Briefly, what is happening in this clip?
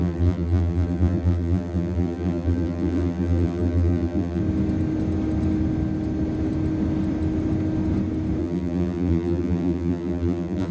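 Boeing 787-9's Rolls-Royce Trent 1000 turbofans at takeoff power, heard from inside the cabin during the takeoff roll.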